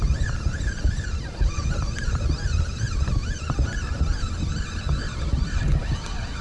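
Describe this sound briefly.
Penn spinning reel being cranked steadily to bring in a hooked trout, its gears giving a whir that wavers in pitch with the turns of the handle. Wind rumbles on the microphone underneath.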